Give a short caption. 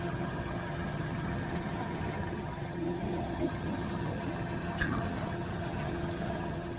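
Steady background hum with hiss.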